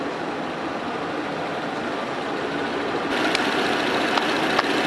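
A 1928 Ford Model A's four-cylinder engine idling steadily. A little past halfway the sound turns suddenly brighter and hissier, with three sharp ticks.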